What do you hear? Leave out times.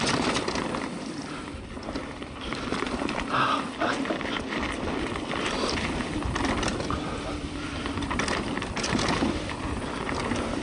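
Mountain bike riding along a dirt singletrack: continuous tyre noise with frequent knocks and rattles as the bike goes over bumps and roots.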